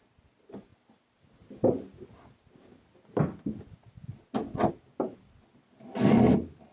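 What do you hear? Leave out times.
Scattered knocks and bumps.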